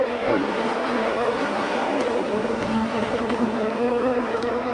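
A pack of Legends race cars, small coupes with motorcycle engines, racing on a short oval. Several engines run at high revs together in a steady drone, with pitches gliding up and down as the cars pass through the turns.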